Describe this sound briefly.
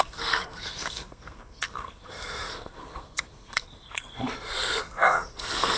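A person biting and chewing a cooked chicken leg close to the microphone: irregular crunches and sharp clicks as the meat is bitten and chewed.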